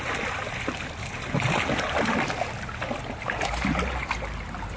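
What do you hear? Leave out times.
Shallow river water running and rippling past a log.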